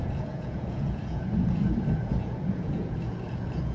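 A tram running along its track, heard from inside the passenger car: a steady low rumble of the wheels and running gear.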